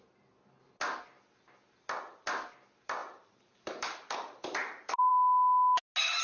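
About a dozen sharp hits, each dying away quickly, coming faster toward the end, then a steady high beep lasting about a second, like a censor bleep. A loud noisy sound starts just before the end.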